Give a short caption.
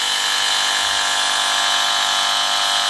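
Electric horse clippers running with a steady, even buzz.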